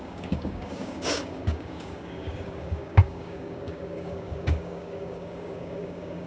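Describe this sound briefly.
Footsteps and handling knocks inside an RV as someone walks down the hallway into the bedroom: about half a dozen short thumps.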